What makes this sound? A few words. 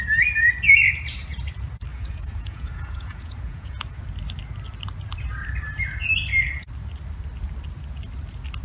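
bird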